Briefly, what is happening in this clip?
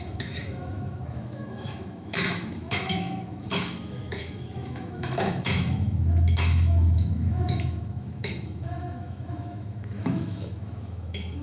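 Metal fork and spoon clinking and scraping against a plate as noodles are gathered and eaten, in irregular sharp clinks, a few of them louder.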